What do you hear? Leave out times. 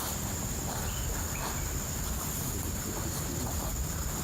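A faint, steady, high-pitched insect chorus, with scattered soft rustles and clicks from people moving over dry leaves and handling a tarp.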